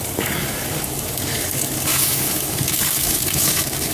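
Chicken sizzling on the hot grate of a kamado charcoal grill as jerk marinade is brushed onto it, with small scattered crackles. The sizzle grows louder about halfway through.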